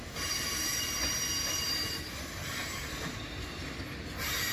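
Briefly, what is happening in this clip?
Loaded freight-train flatcars rolling slowly past: a steady low rumble of steel wheels on rail.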